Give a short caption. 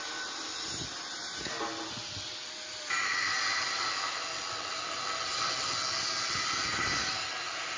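Handheld angle grinder with a cut-off disc cutting and grinding thin-walled steel box bar, a loud continuous screech.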